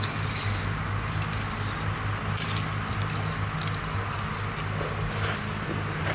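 A person eating soft khanom jeen rice noodles with cucumber salad by hand, quietly slurping strands in and chewing. There are brief sharp wet clicks about two and a half seconds in and near the end.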